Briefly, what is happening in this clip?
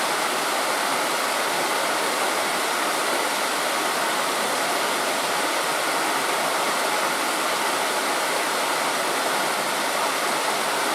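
Steady rush of flowing water, an even noise that does not change.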